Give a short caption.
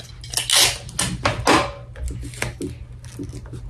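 Hands arranging items in a galvanized tin truck: scattered light clicks and knocks.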